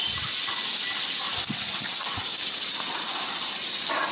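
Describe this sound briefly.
A dog quietly chewing and tugging on its leash: faint scattered clicks and rustles.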